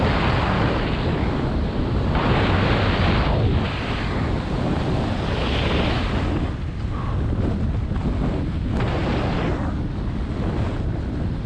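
Heavy wind buffeting the microphone of a skier moving at speed, over the hiss of Armada Declivity 92 Ti skis on snow. The hiss swells and fades every second or two, and is quieter in the second half.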